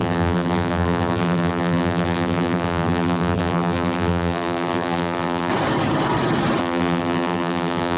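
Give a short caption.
Super Puma helicopter's rotor and turbine engines running steadily and loud, heard through the open cabin door.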